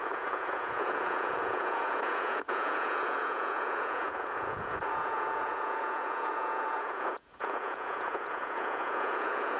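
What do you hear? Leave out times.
Johnson Messenger 130A CB radio's speaker hissing with receiver static as the channel selector is stepped through the channels.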